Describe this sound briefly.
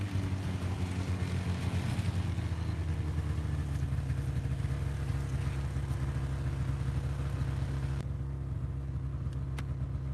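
Snowmobile engine running at trail speed under heavy wind buffeting on the phone's microphone.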